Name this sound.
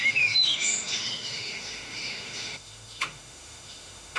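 telephone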